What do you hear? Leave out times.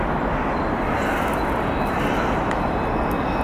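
Steady background rumble of distant traffic, with a few faint clicks.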